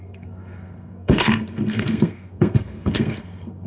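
Loose coins clattering and clinking on a wooden workbench: a sharp clatter about a second in, then a few separate clinks.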